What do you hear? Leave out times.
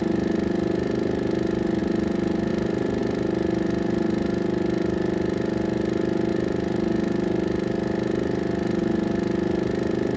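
A 16mm film projector running: a steady mechanical hum of several held tones with a fine, fast flutter underneath, the sound of the projector replaying a silent film.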